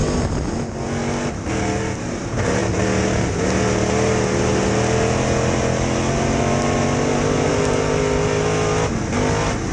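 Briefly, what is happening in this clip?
Dirt late model's V8 engine at racing speed, heard from inside the car.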